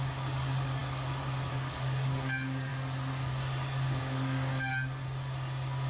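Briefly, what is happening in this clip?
Tormach 770 CNC mill spindle running at 8000 RPM while a 3/8-inch two-flute chamfer mill cuts a metal part under flood coolant.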